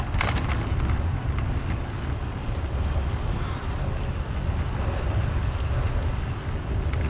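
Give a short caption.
Wind buffeting the microphone of a camera on a moving bicycle, a steady low rumble.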